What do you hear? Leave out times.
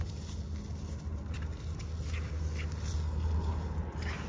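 Hands crushing and crumbling baked Sahara dry floral foam, a continuous run of dry crunches and crackles as the brittle pieces break apart.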